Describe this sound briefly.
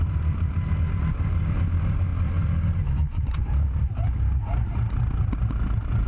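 Rental go-kart engines running hard among a pack of karts, heard on board the RT8 kart.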